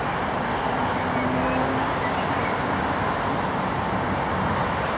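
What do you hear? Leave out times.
Steady rushing background noise of distant road traffic, with a few faint, soft scuffs of European badgers foraging in loose soil.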